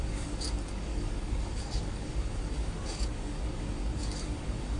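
Light, sharp clicks about once every second or so over a steady low hum of room noise.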